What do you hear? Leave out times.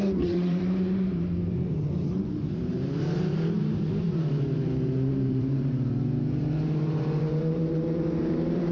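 Banger racing car's engine heard from inside the stripped cab, revving up and down as the car is driven hard, with a few sharp bangs of contact.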